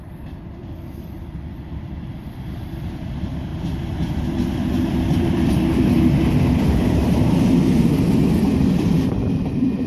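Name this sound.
diesel locomotive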